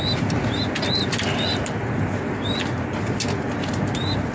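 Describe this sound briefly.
Two domestic pigeons fighting in a loft nest box: scattered sharp wing slaps and scuffles. A run of short, high chirps repeats through it.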